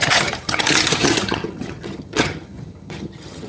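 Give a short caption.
Crinkly plastic packet being twisted and pulled in the hands, rustling in irregular bursts; it is too tight to open.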